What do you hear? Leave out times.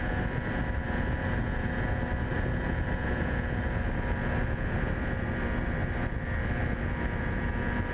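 Polaris snowmobile engine running at a steady cruising speed, its note holding an even pitch over a constant low rumble, heard from a camera mounted on the hood.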